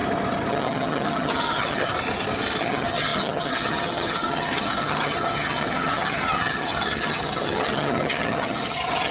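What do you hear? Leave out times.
Homemade circular saw bench ripping dry acacia wood: the spinning blade cuts steadily with a loud hiss over a constant hum. The cutting noise thins out briefly a few times.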